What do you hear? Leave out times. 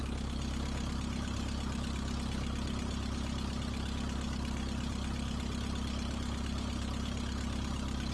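RLU-1 Breezy homebuilt airplane's piston engine and propeller idling steadily at a constant speed, heard close up.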